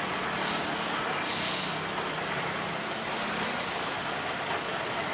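A Hino tanker truck's diesel engine running as the truck passes slowly at close range, over steady road traffic noise.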